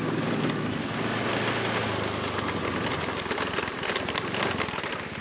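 Motorcycle engine running steadily under way, with wind noise on the microphone.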